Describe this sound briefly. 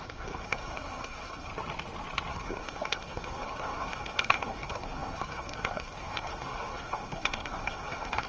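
Underwater ambience heard through a GoPro's waterproof housing at about 13 m depth: a steady, muffled hiss with scattered sharp clicks and crackles at irregular intervals.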